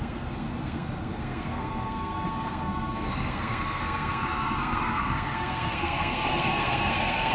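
Toei 5300 series subway train running, heard from inside the car: steady rumble of wheels and motors with the whine of its Mitsubishi GTO inverter. Near the end the whine rises in pitch.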